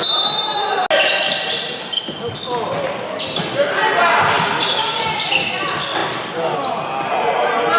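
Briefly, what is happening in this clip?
Basketball game sounds in a large gym: a ball bouncing on the hardwood court and short sharp knocks from play, under indistinct voices calling out from players and spectators.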